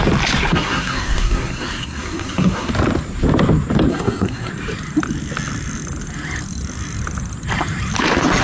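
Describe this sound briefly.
Gear being handled aboard a fishing kayak.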